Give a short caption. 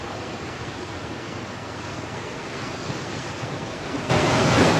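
Surf breaking on a sandy beach, a continuous rush of waves with some wind, swelling and easing in level.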